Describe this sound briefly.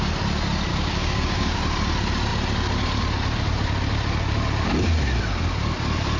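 Honda CBR1100XX Super Blackbird's inline-four engine idling steadily.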